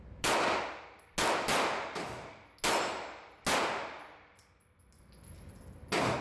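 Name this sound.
gunshot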